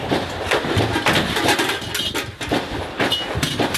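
A series of sharp, irregular knocks and bangs in a small room.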